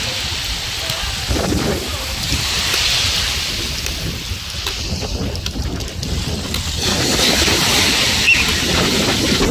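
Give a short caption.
Wind buffeting the microphone over the wash of small waves on a beach, with water sloshing and splashing as people wade and lunge through shallow surf.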